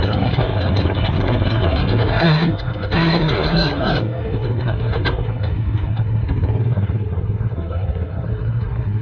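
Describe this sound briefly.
A 360 sprint car's V8 engine running at low speed as the car rolls around a dirt oval, heard from the cockpit.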